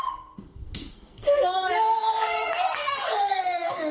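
Women laughing and shrieking excitedly at a near-miss in a balloon-popping game, with one sharp click about a second in.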